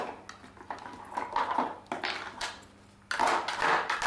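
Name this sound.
dog puzzle toy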